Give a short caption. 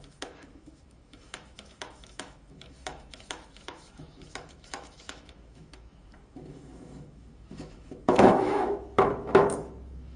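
A bar magnet tapping and clicking against the steel bolts on top of a row of coils.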